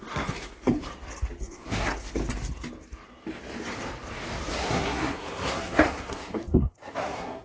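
Heavy breathing of a person moving through a tight cave passage, with scraping and a few knocks of body and gear against the rock.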